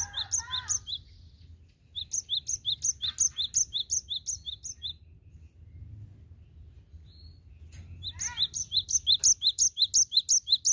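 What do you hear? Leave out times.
Cinereous tit (gelatik batu) singing.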